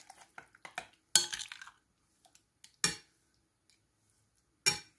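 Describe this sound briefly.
Metal spoon stirring chicken livers in sour cream, scraping and clinking against the sides of the bowl.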